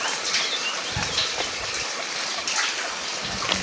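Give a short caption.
Outdoor ambience of wild birds singing over a steady background hiss.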